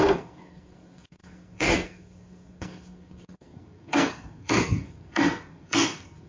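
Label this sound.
door and light switch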